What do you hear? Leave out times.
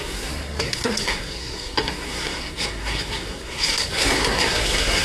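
A metal baking tray being slid into an electric oven's rack rails. A few sharp metal clicks and knocks come first.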